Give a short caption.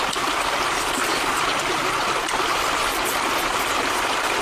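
Steady rushing of a stream.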